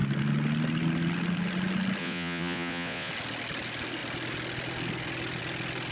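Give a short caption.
Toyota 1HD-T 4.2-litre straight-six diesel running with its exhaust manifold and turbo off, revved up from idle, held at high revs.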